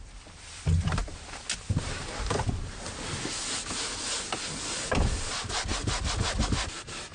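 Hands handling the Navdy's short dashboard mount: rubbing and scraping of plastic parts with a few sharp knocks.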